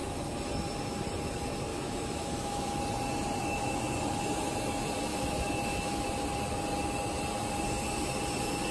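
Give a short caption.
Airbus airliner's jet engines running: a loud, steady rush of noise with a high whine held at a constant pitch.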